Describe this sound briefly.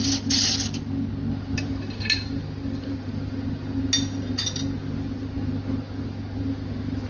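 Porcelain cup, saucer and teaspoon clinking, with a glass biscuit jar being handled, in scattered light knocks and a short scrape; a steady low hum runs underneath.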